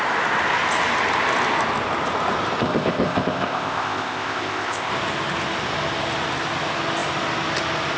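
Distant approaching freight train led by an EMD SD70ACE diesel locomotive with a two-stroke V16 engine: a steady rumble with a faint low engine hum. About two and a half seconds in there is a brief, louder run of rapid pulses.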